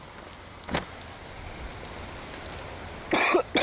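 A person coughs twice in quick succession near the end, loudly. Before that there is only a faint steady background and a single click about a second in.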